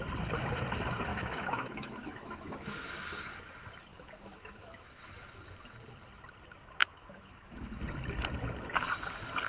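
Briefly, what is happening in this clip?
Scuba diver breathing through a regulator underwater.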